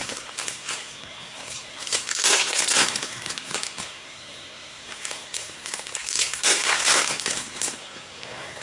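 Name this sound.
foil wrapper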